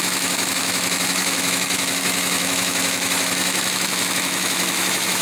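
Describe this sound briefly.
Pushrod V8 engine with a springless valvetrain (grooved cam lobes driving the pushrods, no valve springs) running steadily at a constant speed with its rocker arms exposed.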